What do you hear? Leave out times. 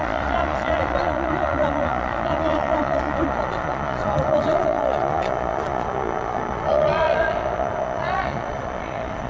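Men's voices calling and shouting across a football pitch during play, with a few short sharp knocks.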